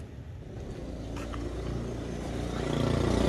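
A vehicle engine running at low speed, its sound growing steadily louder through the second half.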